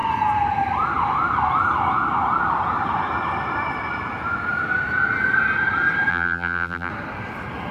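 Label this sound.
siren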